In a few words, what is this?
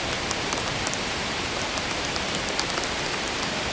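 rain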